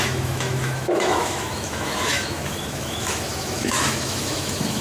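Metal spatula clanking and scraping against a stainless steel wok as sliced shallots are pushed in and stirred in oil. A sharp clank comes about a second in and another near four seconds, with lighter taps between.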